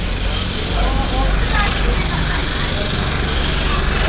第二果菜批發市場, Taipei City - Wholesale
walking in the Fruit and vegetable wholesale market, Traffic Sound
Binaural recordings
27 February, ~07:00